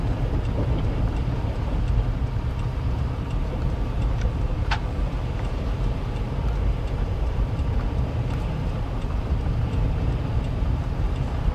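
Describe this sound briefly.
Steady low rumble of a vehicle driving at moderate speed, tyre and engine noise heard from inside the cab, with a few faint ticks now and then.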